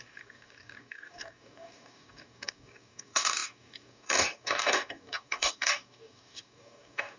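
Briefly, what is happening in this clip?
Irregular small clicks and taps of a plastic TrackMaster toy coach being taken apart by hand, its chassis, wheelsets and a tiny screw knocking on the desk, with a small screwdriver being handled.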